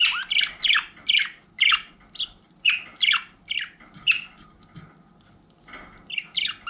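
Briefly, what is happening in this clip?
Pet budgerigars chattering in quick, squawky chirps.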